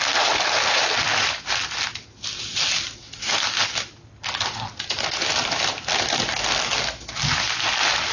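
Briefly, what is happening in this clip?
Plastic packaging of a diamond painting kit crinkling and rustling as it is handled and packed back up.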